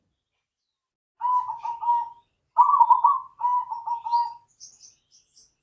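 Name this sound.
zebra dove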